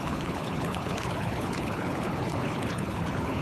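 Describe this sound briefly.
Steady rush of a swollen river flowing over rock, with light rain speckling the water as fine ticks.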